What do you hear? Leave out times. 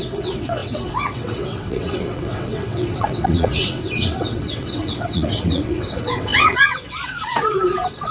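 Young Samoyed puppy whining and squeaking over and over in short, high calls that rise and fall in pitch.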